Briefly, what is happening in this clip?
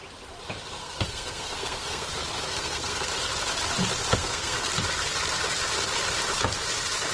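Waterfall water splashing steadily onto a large rock.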